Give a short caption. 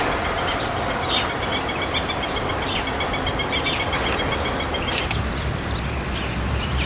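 Outdoor park ambience: birds chirping and calling over a steady low rumble.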